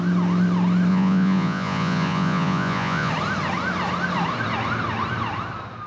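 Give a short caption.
Fire apparatus sirens.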